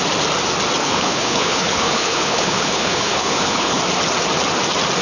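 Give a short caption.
Heavy monsoon rain pouring down steadily, a constant even hiss that neither builds nor eases.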